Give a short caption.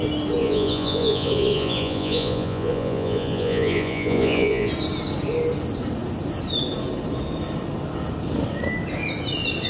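Songbirds chirping, with quick trills and rapidly repeated high notes.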